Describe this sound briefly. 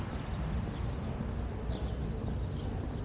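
Birds chirping in short scattered calls over a steady low rumble of outdoor ambience, with footsteps on paving stones.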